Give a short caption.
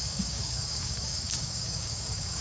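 Steady high-pitched insect chorus, with a low rumble underneath and a few faint clicks.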